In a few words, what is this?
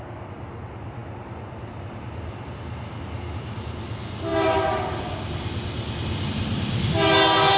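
train horn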